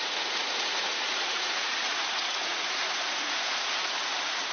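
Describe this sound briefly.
Heavy rain pouring steadily onto paving and garden plants.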